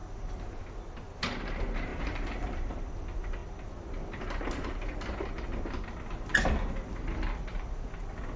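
Framed tile display panels on a swing-panel showroom rack being swung aside one after another, with a few sharp clacks and knocks as the frames move and meet; the loudest knock comes about six and a half seconds in. A steady low hum runs underneath.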